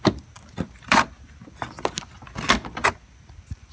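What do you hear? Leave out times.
Irregular clicks, taps and knocks of hands handling the plastic front grille and trim panel of a 2008 Subaru Impreza.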